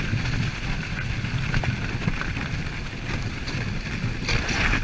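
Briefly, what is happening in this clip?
Dog sled running fast over a packed snow trail.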